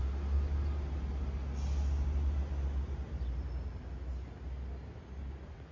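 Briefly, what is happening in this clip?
City street traffic.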